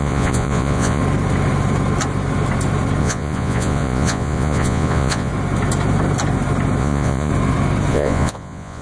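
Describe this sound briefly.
A car engine idling steadily, with faint light clicks and creaks from a hydraulic floor jack being pumped by its handle to tilt a trailer deck.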